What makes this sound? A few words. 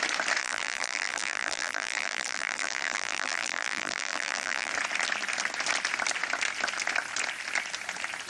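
applause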